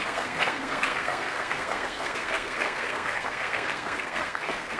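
Audience applauding: many hands clapping together, held steady.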